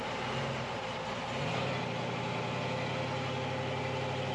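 Rock crawler buggy's engine running loud as it crawls its front tire down a rock ledge. The engine speed wavers for the first second and a half, then rises and holds steady.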